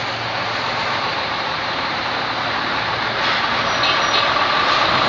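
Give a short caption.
Heavy tractor-trailer rolling over the bridge, a steady rumble of tyres and engine.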